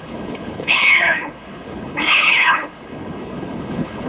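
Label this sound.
cat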